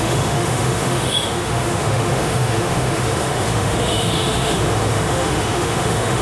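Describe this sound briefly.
Motorised wet grinder running steadily, its spinning pestle churning thick batter in a plastic bucket.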